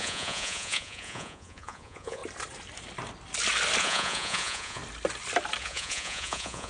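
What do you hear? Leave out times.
Mud crabs being washed by hand in a basin of water.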